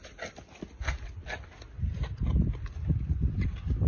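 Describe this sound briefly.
Footsteps in wet, melting snow and mud: irregular crunches and squelches of boots on slush.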